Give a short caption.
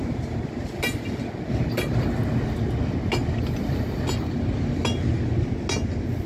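Ferrosur freight train rolling through a rail diamond crossing: a steady rumble.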